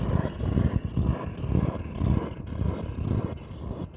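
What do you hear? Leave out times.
Handheld butane torch flame roaring steadily against split oak firewood in a fire pit, swelling and easing as the flame is moved.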